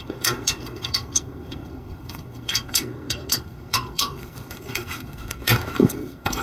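Sharp metallic clicks and clinks in irregular clusters as a small wrench works the hold-down bolt of a car's front wheel speed (ABS) sensor loose.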